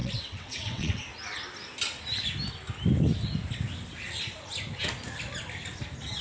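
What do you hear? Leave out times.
House sparrows chirping, many short high chirps scattered throughout, over low thuds.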